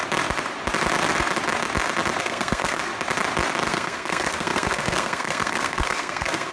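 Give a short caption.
Fireworks going off nonstop: a dense, unbroken stream of rapid bangs and crackles.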